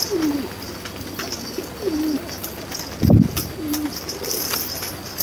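Domestic pigeons cooing softly: three short, low, wavering coos about two seconds apart, with a single dull thump about halfway through.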